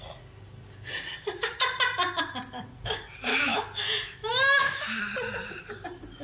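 A small child laughing: a run of quick giggles, then high squealing laughs, loudest about four and a half seconds in, with a short last laugh near the end.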